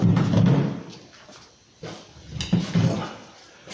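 Handheld power tools being picked up and set down on a table: two spells of knocks and rustling, with a sharp click near the middle of the second.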